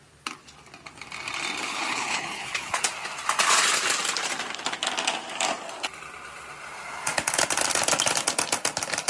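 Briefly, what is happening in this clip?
Many billiard balls and other balls rolling and clattering together down plastic tubes and pegboard slopes: a dense, rapid rattle of knocks. It swells into three long waves of clatter, with quieter rattling between them.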